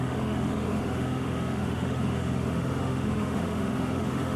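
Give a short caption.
A small boat's motor runs steadily at low speed with a low, even hum, over the rush of water through shallow rapids.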